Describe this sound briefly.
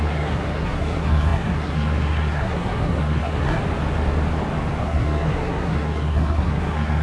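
Passing inland cargo ship's diesel engine droning steadily as a low, even hum, with a soft hiss over it.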